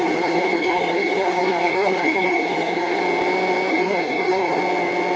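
Countertop blender running steadily, a constant motor whine, blending lemon juice with mint and ice into a liquid.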